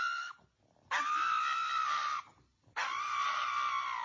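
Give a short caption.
Pug screaming in long, high-pitched cries, three in a row, while its nails are being trimmed: a dog protesting at the nail trim.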